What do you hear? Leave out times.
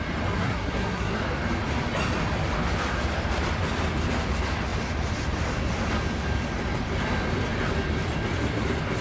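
Freight train of covered hopper cars rolling past, steel wheels rumbling and clattering over the rail joints.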